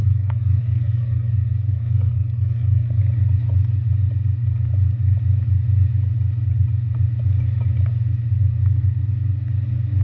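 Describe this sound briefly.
Steady low drone of a ferry's engines running, with a few faint ticks scattered through.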